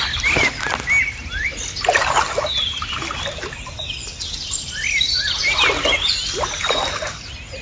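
Small birds chirping: many short, quick rising and falling calls, faint, with a single sharp click about half a second in.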